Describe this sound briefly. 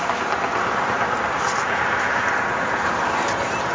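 Steady road-traffic noise, a continuous even rumble of vehicles, with indistinct voices mixed in.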